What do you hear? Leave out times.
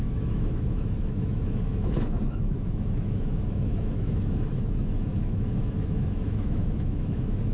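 Steady rumble of road and engine noise from a car driving along.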